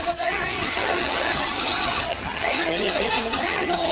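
Several voices calling out and talking over one another, children's voices among them, at a fairly steady level.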